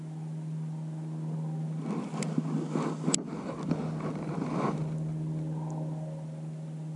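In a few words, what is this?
motor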